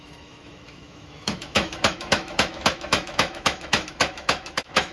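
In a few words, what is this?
power hammer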